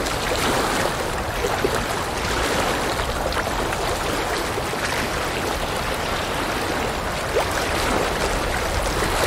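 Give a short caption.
Flowing stream water, a steady wash that swells and eases slowly.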